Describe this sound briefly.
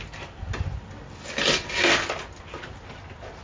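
Handling noises: about half a dozen short knocks, clicks and rustles at irregular intervals as small items are handled by hand.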